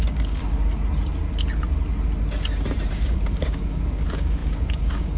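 Crunchy biting and chewing of fried pork rinds (chicharrones), a scatter of crisp crackles over a steady low hum.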